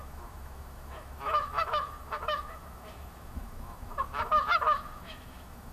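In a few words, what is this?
goose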